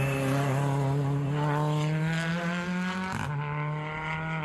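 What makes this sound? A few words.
race car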